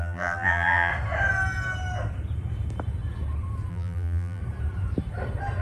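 A rooster crowing once, about two seconds long and ending on a long held note, with a second, fainter crow starting near the end.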